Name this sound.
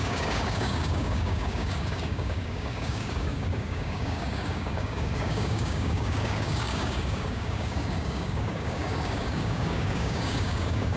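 freight train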